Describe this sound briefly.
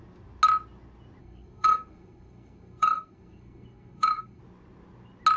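Short glassy clinks at one pitch, each ringing briefly.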